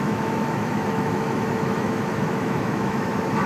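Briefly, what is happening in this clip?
Steady hum of a car ferry's onboard machinery, with a constant whine in two pitches, while the ship sits at the dock.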